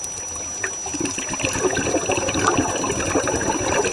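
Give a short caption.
Scuba breathing through a regulator, heard underwater.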